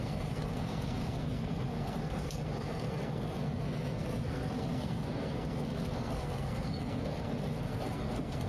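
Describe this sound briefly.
Chicago Blue Line rapid-transit train running along at a steady pace, heard from inside the passenger car: an even, low running noise of wheels on rail.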